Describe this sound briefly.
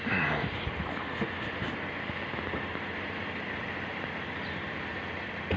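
Car engine idling steadily.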